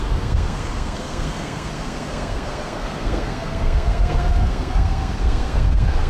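Hanshin electric train running at the station: a low rumble, with a faint motor whine that rises slowly in pitch from about one and a half seconds in.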